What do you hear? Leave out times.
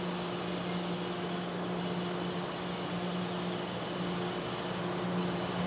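Local electric multiple unit train at a station platform.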